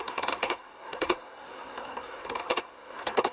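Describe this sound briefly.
A hand tool worked against the metal hinge pins of a wooden easel leg.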